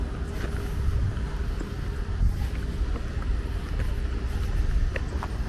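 Outdoor ambience dominated by a low, fluctuating rumble of wind buffeting the microphone, with a faint steady hum underneath and a few light clicks near the end.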